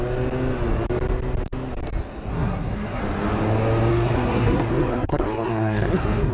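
MBK Booster scooter's small two-stroke engine ridden at or near full throttle, its pitch rising and dipping several times as the throttle is worked, with wind rushing over the microphone.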